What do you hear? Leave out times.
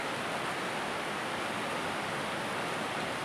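Fast river water rushing steadily over rocks and rapids.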